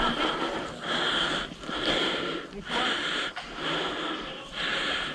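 A person breathing hard close to the microphone, one breath about every second.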